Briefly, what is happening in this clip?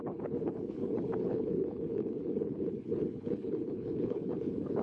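Strong wind buffeting the microphone with a heavy low rumble, over choppy waves washing in against a shore piled with driftwood logs.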